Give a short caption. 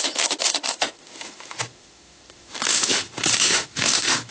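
Hands squeezing, pressing and folding slime, giving quick runs of sharp, sticky pops and crackles, broken by a couple of short pauses.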